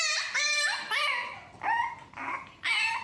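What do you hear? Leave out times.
Puppies whining and yipping in a run of short, high cries that bend up and down in pitch.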